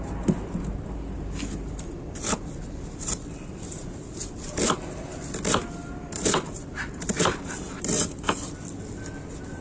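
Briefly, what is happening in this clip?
Kitchen knife chopping a red onion on a wooden cutting board.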